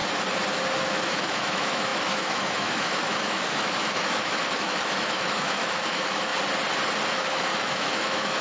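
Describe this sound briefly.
Factory machinery running: a steady, loud rushing noise with a faint hum under it, unchanging throughout.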